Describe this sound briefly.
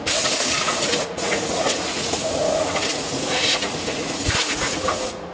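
Loud, steady hissing, like a jet of air or spray.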